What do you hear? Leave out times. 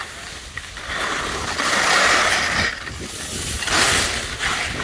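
Skis scraping and hissing over packed snow while skiing downhill, with wind rushing across the microphone.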